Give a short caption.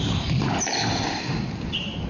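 Squash rally: the ball struck by rackets and cracking off the walls and wooden floor in irregular thuds, ringing in the enclosed court, with short high squeaks of shoes on the floor.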